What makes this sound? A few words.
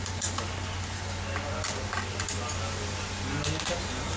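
screwdriver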